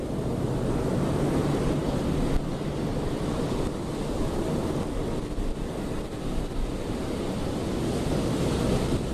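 Loud, steady rushing noise like wind, swelling in over the first two seconds, with a faint low hum underneath.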